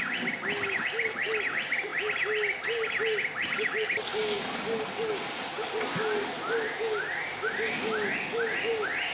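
Overlapping repeated animal calls: a steady run of low hooting notes, about three a second, under a faster series of high rising chirps. The chirps stop about four seconds in, a steady high whine sets in, and the chirps start again near the end.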